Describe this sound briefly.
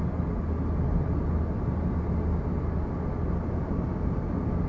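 A car driving at steady speed, heard from inside the cabin: a steady low engine hum with road and tyre noise.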